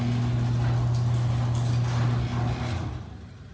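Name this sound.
garage door opener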